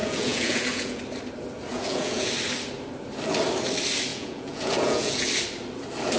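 Long-handled brush scrubbing a wet, soap-foamed rug in repeated swishing strokes, about one every second and a half.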